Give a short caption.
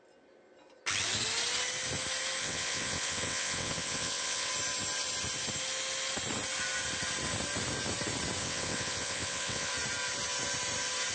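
A few faint clicks.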